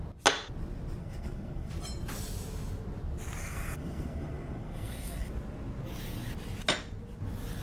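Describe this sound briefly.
Graphite pencil scratching lines across plywood along a steel rule, in several separate strokes.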